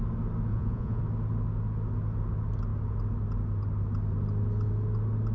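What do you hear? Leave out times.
Toyota GR86's 2.4-litre flat-four with a Borla S-Type exhaust, heard from inside the cabin, droning steadily at cruise.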